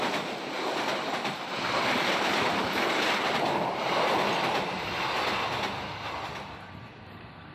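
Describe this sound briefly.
Diesel-hauled passenger train approaching.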